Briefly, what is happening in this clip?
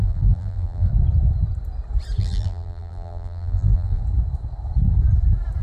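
Small birds chirping in short bursts at a feeder.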